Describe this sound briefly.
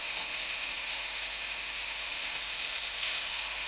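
Masala-marinated chicken pieces frying in hot oil on a pan, a steady sizzle throughout.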